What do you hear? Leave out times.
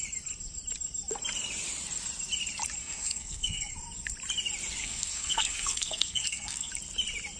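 Insects trilling steadily in a high, fast-pulsing buzz.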